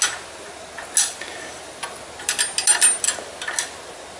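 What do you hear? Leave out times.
Light metal clicks of hand tools on a 6.7 Cummins valve adjuster, a hex key in the rocker-arm adjusting screw and a wrench on its jam nut.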